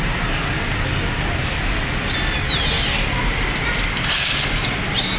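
Two short, high calls from a small animal, each falling in pitch, about two seconds in and again near the end. Between them comes a brief crunch of dry leaves, all over a steady low rumble.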